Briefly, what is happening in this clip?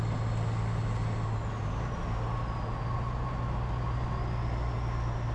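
A Peterbilt semi truck's diesel engine cruising at a steady low drone with road noise, heard from inside the cab, with a faint wavering high whine for much of the time.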